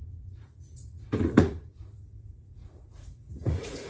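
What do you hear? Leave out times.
Kitchen sounds.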